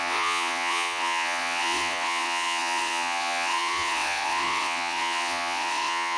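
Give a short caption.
Small FPV quadcopter flying on broken propellers: the whine of its motors rises and falls in pitch with the throttle.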